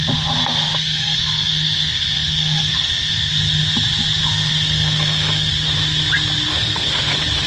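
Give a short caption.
Forest insect chorus: a steady, continuous high buzzing, over a lower drone that comes and goes, with a few faint ticks.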